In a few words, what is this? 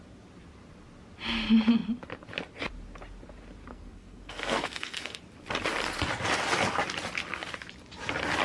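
plastic packaging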